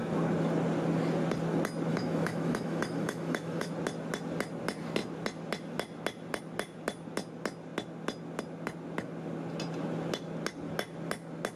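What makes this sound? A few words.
hammer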